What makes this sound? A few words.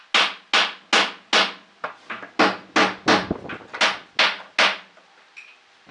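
wooden boards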